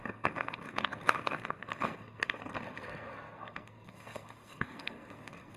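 Clear plastic zip bag crinkling and crackling in the hands as a pad is pulled out of it: irregular crackles, busiest in the first three seconds, then thinning out.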